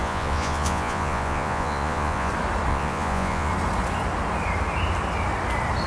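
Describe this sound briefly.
Park ambience: a steady low rumble of distant city traffic, with sparse, faint bird chirps.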